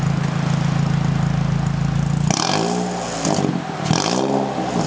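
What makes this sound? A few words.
car exhaust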